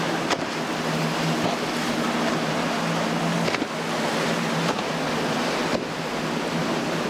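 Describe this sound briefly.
Outboard motors of center-console boats running at speed, a steady engine hum under the rush of wind and splashing, choppy water.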